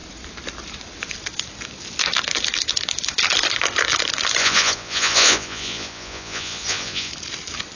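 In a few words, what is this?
plastic bag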